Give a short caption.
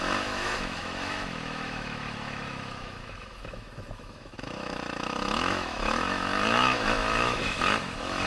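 Dirt bike engine heard from the rider's helmet, revving up and easing off again and again as the throttle opens and closes.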